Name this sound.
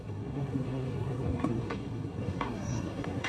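street traffic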